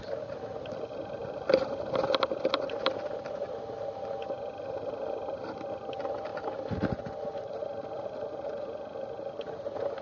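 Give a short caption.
Steady drone of a bus's engine and tyres, heard inside the cabin while it drives at speed on an expressway, with scattered rattles and knocks.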